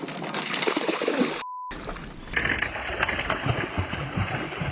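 Hooked smallmouth bass thrashing and splashing at the surface beside the boat, with rustling and knocking from gear handled close to the microphone. About one and a half seconds in, the sound cuts out for a moment behind a brief steady beep.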